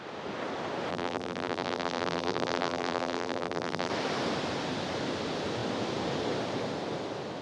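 Ocean surf washing steadily, fading in just after the start and beginning to fade out near the end.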